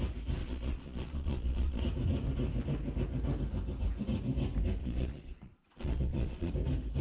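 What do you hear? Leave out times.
Packaging being handled: cardboard box and plastic bags rustling and scraping as paperwork is pulled from the bottom of the box and plastic wrap is drawn off the speaker. One long stretch of rustling.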